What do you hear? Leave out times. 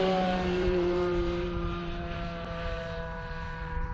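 Seagull Boomerang RC trainer plane flying past.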